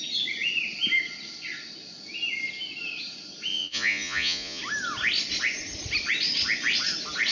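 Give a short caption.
Wild birds calling.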